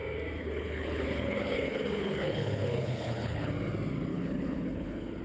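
A DC-3's twin radial piston engines droning as the aircraft passes low overhead: the sound grows louder as it approaches, peaks as it crosses over, and drops in pitch as it moves away.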